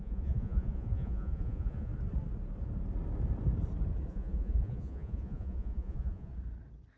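Wind buffeting the microphone: a loud, uneven low rumble that dies away about six and a half seconds in.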